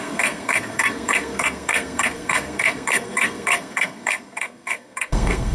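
Clock ticking steadily, about three ticks a second, fading away about four to five seconds in, followed by faint room tone.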